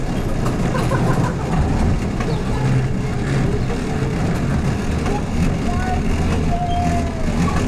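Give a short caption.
Indistinct voices of people talking over steady outdoor background noise.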